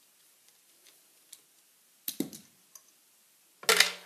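Hand-tool handling sounds from a revolver being taken apart: faint small clicks of a screwdriver working a screw, a sharp knock about halfway through, and a louder knock near the end as a screwdriver is set down on the bench mat.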